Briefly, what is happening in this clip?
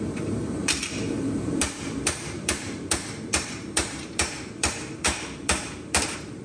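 A hammer striking a piece of sheet steel at the bench vise, shaping a patch piece.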